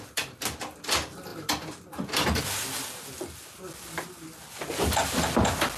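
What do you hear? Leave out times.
Scattered household knocks and thumps, with a door among them, as someone moves about the room.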